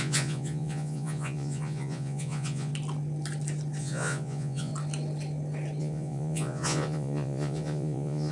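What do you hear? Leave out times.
Close-up eating of pani puri: crisp hollow puri shells cracking and crunching as they are bitten, with chewing between, about nine sharp crunches spread out over the stretch. A steady low hum runs underneath.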